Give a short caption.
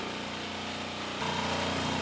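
Handheld electric sander running steadily against the wooden side panel of a railway carriage under restoration, with an even motor hum.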